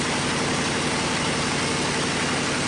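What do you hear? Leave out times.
Band sawmill running steadily: a constant mechanical drone from its drive and blade.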